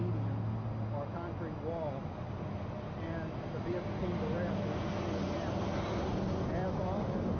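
A man speaking, over a steady low hum of idling vehicles.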